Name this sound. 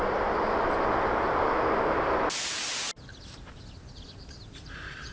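ambience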